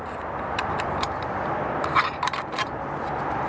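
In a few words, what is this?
hand tools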